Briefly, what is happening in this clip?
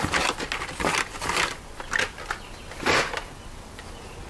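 Carded, blister-packed toy cars being handled and shuffled against each other in a plastic tub: irregular plastic and card rustling and clacking.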